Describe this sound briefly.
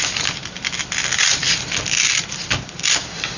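White paper and cereal-box card being handled, folded and taped by hand.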